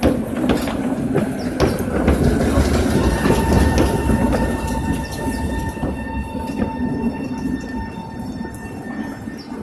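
Two-car Tatra T3-type tram set rolling through the curves of a tram junction. A low rumble is loudest in the first half and fades towards the end, with sharp clacks as the wheels cross the points and crossings, and a thin steady whine above.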